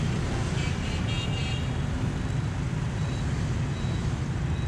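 Dense motorbike and scooter traffic running steadily past on a busy street, a continuous engine and road noise.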